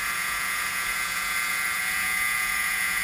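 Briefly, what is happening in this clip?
Two-stroke snowmobile engine running steadily at trail speed.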